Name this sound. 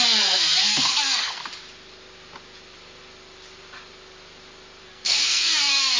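power tool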